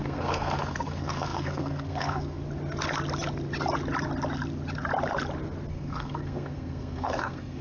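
Lake water splashing and sloshing in short bursts a second or two apart as a person wades knee-deep, over a steady low hum.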